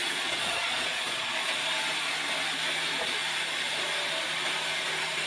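Large vertical band saw running steadily with a constant low hum, its blade cutting a bark-covered log slab as it is fed across the table.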